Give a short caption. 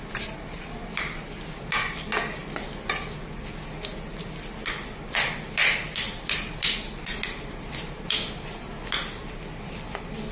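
Steel spoon clinking and scraping against a stainless steel bowl while mashed potato stuffing with onion and coriander is stirred and mixed.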